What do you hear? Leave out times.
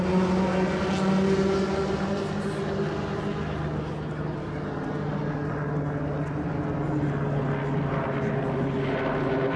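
A race car passing on the circuit.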